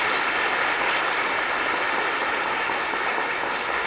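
Large audience applauding, dense steady clapping from many hands that eases slightly toward the end.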